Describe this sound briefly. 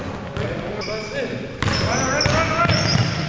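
Live indoor basketball game: a ball dribbling on a hardwood gym floor, many short high sneaker squeaks, and players' indistinct calls, all echoing in a large gym hall.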